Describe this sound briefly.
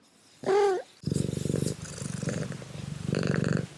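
Domestic cat.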